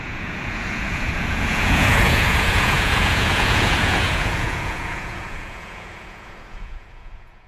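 A rushing noise swells over about three seconds, holds, then fades away, with a few crackling pops near the end.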